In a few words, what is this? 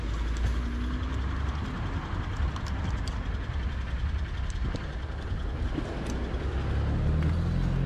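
rain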